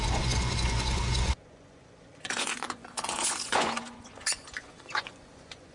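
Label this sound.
car tyre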